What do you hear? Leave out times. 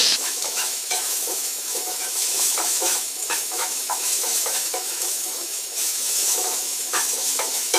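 Diced yellow pumpkin being stirred with a wooden spatula in a nonstick frying pan, mixing in the spice powders: faint sizzling with scattered scrapes and taps of the spatula.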